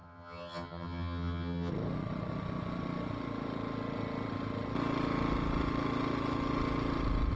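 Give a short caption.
Toro GW2500i inverter generator's small petrol engine being pull-started on choke with the recoil starter: a few pulls.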